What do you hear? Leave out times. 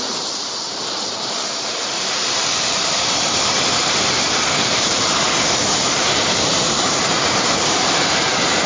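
Steam locomotive No. 75014, a BR Standard Class 4 4-6-0, hissing steadily as it blows off steam at its safety valves.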